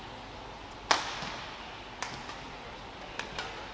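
Badminton rally: racket strings striking a shuttlecock, a sharp crack about a second in, then lighter clicks and taps about a second apart, over the steady hum of a sports hall.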